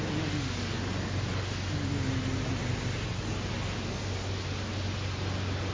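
Self-serve car wash high-pressure wand spraying water onto a car's body and glass, a loud steady hiss with a low hum underneath.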